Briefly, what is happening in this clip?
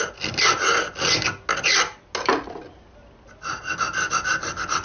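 Hand files rasping on the steel knuckles of a barrel hinge held in a vice.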